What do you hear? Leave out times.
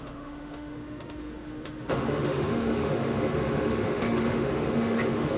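An electric machine's motor hum winding up.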